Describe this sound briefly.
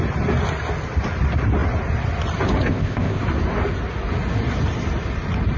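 Diesel engine of an earthmoving machine running steadily.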